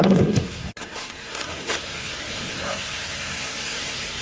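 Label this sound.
bamboo chopping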